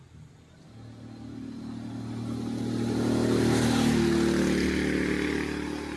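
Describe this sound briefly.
A motor vehicle driving past unseen.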